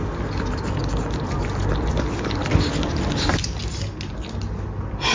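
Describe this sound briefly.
Chihuahua eating crumbs off a wooden floor: faint licking and chewing with small clicks.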